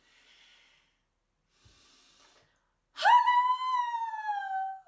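Two faint breaths, then a woman's long high call, a drawn-out 'halloo', that jumps up in pitch and slides slowly down over about two seconds, ending in a short lower note.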